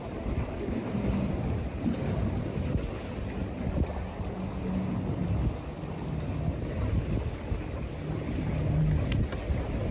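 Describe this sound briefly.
Wind buffeting the microphone.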